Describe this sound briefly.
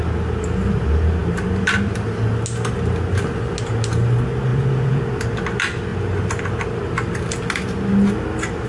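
Scattered small plastic clicks and taps as gauge stepper motors are pressed onto an instrument cluster circuit board and their pins pushed through the holes. Under them runs a steady low hum.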